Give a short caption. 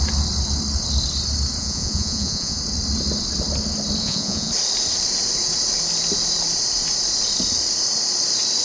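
Crickets chirping in a steady, high-pitched chorus.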